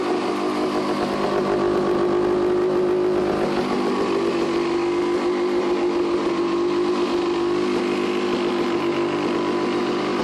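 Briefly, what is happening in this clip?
1987 Honda CR250R's single-cylinder two-stroke engine running through a freshly repacked and polished Pro Circuit silencer.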